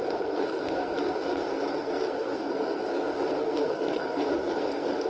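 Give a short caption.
Steady rushing noise of a bicycle riding on a road, picked up by a camera mounted low on the bike.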